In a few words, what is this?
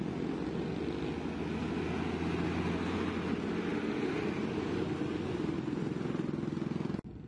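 road traffic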